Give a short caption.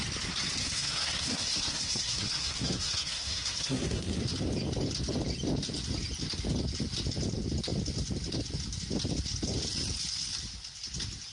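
John Deere 5100R tractor's diesel engine running steadily under load as it drives a New Holland 376 small square baler, with the baler's mechanical clatter and knocking as it picks up and packs hay.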